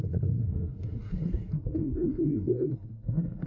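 Underwater sound of a scuba diver's breathing: a steady low bubbling rumble, a short hiss about half a second in, and wavering squeaky tones around one and a half to two and a half seconds in.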